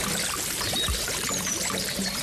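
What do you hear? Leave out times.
Water pouring from three small pipe culverts under a model bridge and splashing into a shallow muddy pool, a steady trickling splash.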